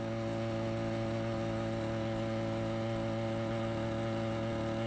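Firestorm Zeda 80 two-stroke motorized-bicycle engine, exhaust cap drilled with a 1/4-inch hole, running under load at a steady high pitch while the bike cruises.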